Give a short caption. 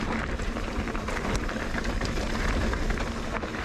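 Wind rushing over an action camera's microphone with a steady low rumble as a Trek Fuel EX 8 full-suspension mountain bike rides a dirt trail. The tyres roll over the ground, and the bike clatters over bumps now and then.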